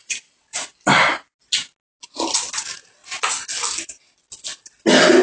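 Close-miked eating sounds of a man biting and chewing fried chicken drumsticks, in short separate bites and smacks. A louder, longer breathy burst, like a cough, comes about four and a half seconds in.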